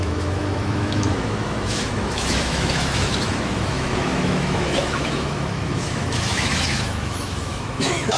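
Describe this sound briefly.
Water running into a stainless-steel basin and splashing as cut pieces of snakehead fish are washed in it.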